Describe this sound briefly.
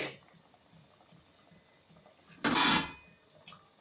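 Metal cookware clatter at a pot of boiling broth.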